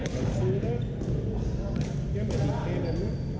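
Badminton rackets striking a shuttlecock, several sharp clicks a second or two apart, in a large sports hall full of steady background noise and voices.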